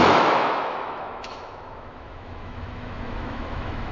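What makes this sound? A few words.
gun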